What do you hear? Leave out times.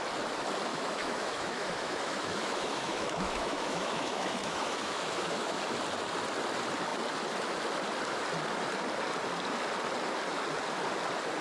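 River water rushing steadily over rocks, an even, unbroken rush.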